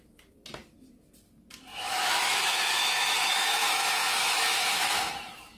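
Hot-air brush switched on: a few light clicks of handling, then about two seconds in its fan motor spins up with a rising whine and blows a steady rush of air for about three seconds before winding down as it is switched off.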